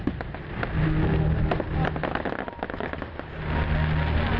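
Fireworks display: a rapid, irregular series of sharp bangs and crackling reports from bursting shells.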